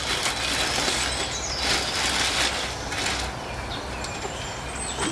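Plastic bag rustling and crinkling in a few short bursts as it is handled, with faint bird chirps in the background.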